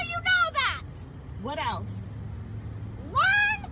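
A woman shouting angrily, her voice breaking into high, strained yells that swoop up and fall away, over the low steady hum of an idling car.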